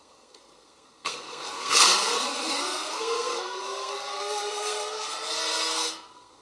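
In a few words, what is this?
stepper motor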